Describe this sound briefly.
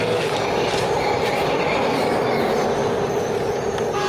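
Steady motor running.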